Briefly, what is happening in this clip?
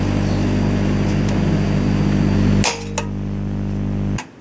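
A microwave-oven magnetron rig's high-voltage transformer hums steadily while it powers a plasma glowing inside an incandescent bulb.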